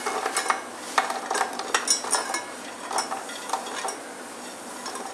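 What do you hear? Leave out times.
Irregular light clinks and clatter of toasted nuts being tipped off a plate into a plastic grinder jar.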